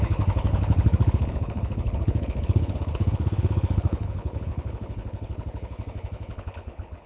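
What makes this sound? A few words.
motorcycle engine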